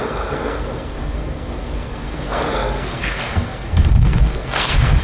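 A person breathing close to the microphone, with a couple of breathy exhales later on. Low thumps come about four seconds in and again near the end.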